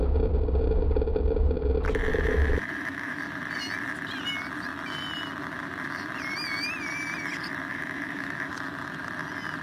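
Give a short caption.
Airbus A320-family jet airliner heard from inside the cabin.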